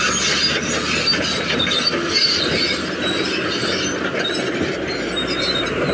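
Caterpillar D8T crawler dozer's steel tracks squealing and clanking as it crawls and pushes rock with its blade, with the diesel engine running under load beneath.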